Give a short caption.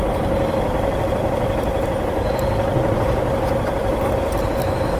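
Steady idling engine hum with a constant drone.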